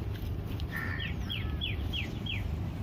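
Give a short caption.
Birds calling: runs of short, quick chirps that fall in pitch, heard several times, with lower calls in between.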